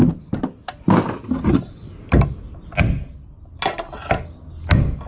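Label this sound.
hammer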